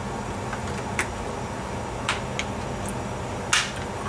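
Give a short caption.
A few small, sharp clicks and taps as DDR3 SO-DIMM memory sticks are pressed into a Dell Latitude E6410's memory slots.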